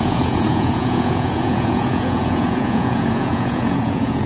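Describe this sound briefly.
Small engines of racing karts running laps together: a continuous drone that wavers in pitch and swells slightly a few times as the karts come around.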